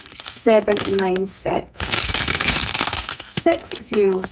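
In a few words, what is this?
plastic bag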